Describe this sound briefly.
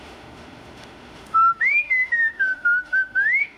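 White-rumped shama (murai batu) singing.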